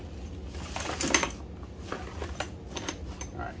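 Rummaging through a bin of nylon webbing straps: irregular clicks and clatters of plastic buckles knocking together, with a little rustling.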